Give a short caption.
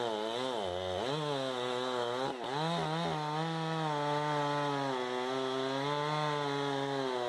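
Two-stroke chainsaw cutting into a large old-growth fir log, its engine speed wavering as the chain loads and unloads in the cut.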